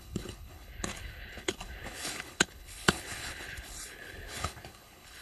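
Loose, broken rock crunching and clinking as a rock hammer picks at the talus and outcrop face, with scattered sharp clinks, the two loudest close together about two and a half seconds in.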